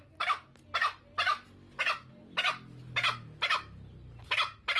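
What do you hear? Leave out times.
Green junglefowl calls.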